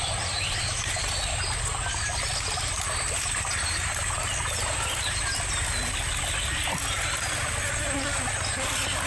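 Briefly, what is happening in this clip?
Forest ambience of insects, with a steady high hum.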